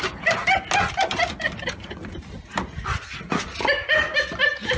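A Bernese mountain dog whining and yipping in short, high calls that come in quick runs, mixed with scattered sharp taps and knocks.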